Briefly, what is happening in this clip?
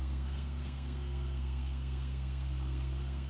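Bobcat S175 skid steer loader's diesel engine running steadily while it works.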